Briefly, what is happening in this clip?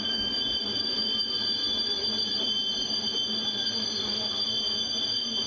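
Steel wheels of a Rhaetian Railway train squealing on a tight curve of the Bernina line: several high, steady squeal tones that shift in pitch now and then, over the rumble of the running gear.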